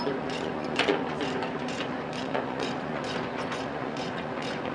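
Mobile crane's diesel engine running steadily under load while it hoists a heavy steel component, with irregular clicking throughout.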